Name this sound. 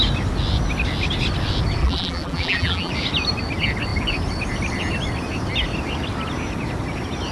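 birds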